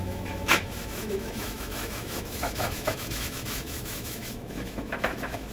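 Hand cleaning of a refrigerator's plastic interior: a steady rubbing, broken by a few light knocks.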